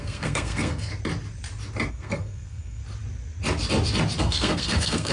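Small dry sticks and kindling scraping and rubbing together as a little wood fire that has gone out is reworked, with scattered sharp clicks and a denser burst of rustling about three and a half seconds in.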